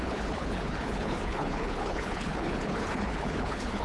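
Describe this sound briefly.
Steady rain falling, with frequent sharp hits of individual drops close by.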